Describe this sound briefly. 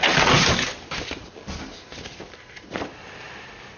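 Rustling handling noises at a workbench.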